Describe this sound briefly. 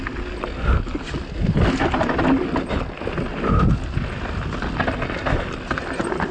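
Giant Reign Advance enduro mountain bike descending a race stage at speed, heard from a chin-mounted camera: a steady rush of wind and tyre noise on dirt, with frequent knocks and rattles as the bike hits bumps and rocks.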